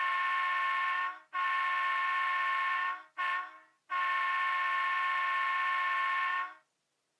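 An ESU Econami 100 diesel sound decoder in an HO-scale Proto 2000 locomotive, playing a diesel horn through a small cell-phone-type speaker. The horn blows long, long, short, long: the grade-crossing signal.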